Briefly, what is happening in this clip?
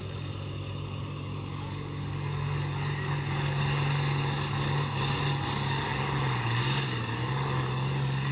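New Holland TM120's diesel engine running hard at full throttle as it pulls a weight-transfer sled.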